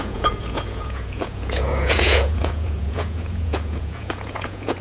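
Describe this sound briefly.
Close-miked chewing and biting of crispy fried onion pakoda (onion bhaji) fritters: crunchy bites and wet mouth sounds coming in irregular bursts.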